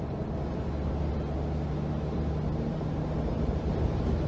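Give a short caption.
Scania L94UB single-deck bus heard from inside the rear of the saloon.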